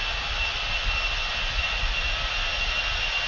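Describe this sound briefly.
Airbus A320's CFM56 jet engines whining steadily at taxi power as the airliner rolls along the runway.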